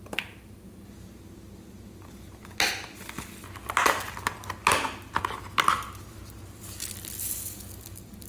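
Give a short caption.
Small plastic cases clicking, and plastic beads and sprinkles poured into a glass dish of slime, rattling in several short pours.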